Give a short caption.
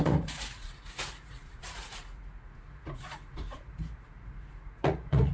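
Handling noise from opening a shrink-wrapped card box: a handful of sharp knocks and thuds as the box and a folding knife are moved and set down on the table.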